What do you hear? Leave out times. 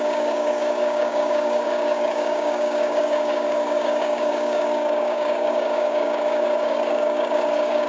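Small benchtop metal lathe running steadily at speed, its motor and drive giving a constant whine of several steady tones over a rushing hiss, while a micro-mesh pad is held against the spinning acrylic pipe stem to polish it.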